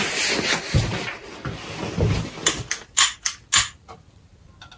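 Rustling and handling noise, then about four sharp clicks in quick succession from the trigger of a long-reach gas lighter being pressed to light a small pellet stove.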